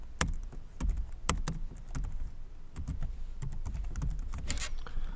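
Typing on a computer keyboard: a run of separate, irregularly spaced keystrokes.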